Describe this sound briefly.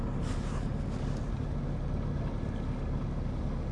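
A 50 hp outboard motor running steadily at low trolling speed, a constant low hum, with a few faint clicks over it.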